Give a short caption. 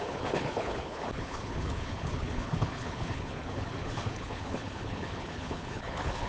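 Express passenger train running at speed, heard from the open door of a coach: a steady rumble of wheels on rails.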